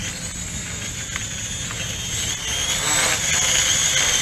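JJRC H11WH toy quadcopter hovering, its small motors and propellers giving a steady high whine over wind rumble on the microphone. The whine grows a little louder about three seconds in.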